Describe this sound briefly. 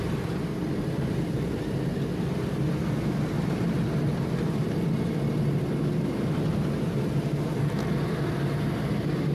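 Engine and tyre noise of a motor vehicle driving steadily along a town street, heard from inside the cab as a continuous low hum that grows gradually louder.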